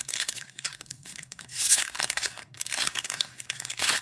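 Foil trading-card pack being torn open, the wrapper crinkling and ripping in quick crackling tears, with the loudest rip about two seconds in.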